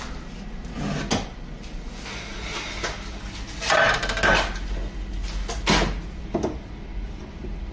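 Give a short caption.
Hand tools handled on a wooden workbench: scattered knocks and clunks of wood and metal set down on wood.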